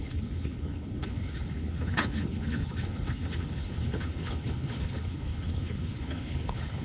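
Semi truck's Mercedes-Benz diesel engine idling steadily with the hood open, a low even rumble with a few faint clicks.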